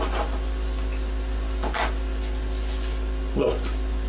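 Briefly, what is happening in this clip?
Serrated bread knife sawing through a loaf of banana bread on a plastic cutting board, in a few short runs of rasping strokes.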